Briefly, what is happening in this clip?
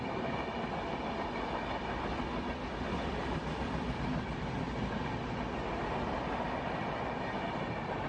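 Long express passenger train running past at speed: a steady rumble and rattle of coach wheels on the rails.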